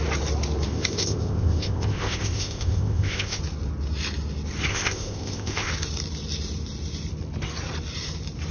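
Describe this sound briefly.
Hands crushing and crumbling baked Sahara dry floral foam, a continuous run of dry crunches and crackles as the brittle pieces break apart.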